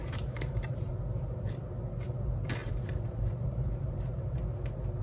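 A baseball card being slipped into a soft plastic penny sleeve and then into a rigid plastic toploader: soft plastic rustling with scattered light clicks.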